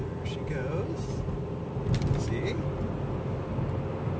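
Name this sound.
car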